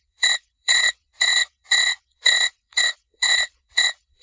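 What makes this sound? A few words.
animal call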